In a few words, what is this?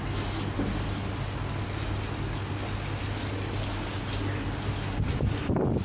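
shower sprayer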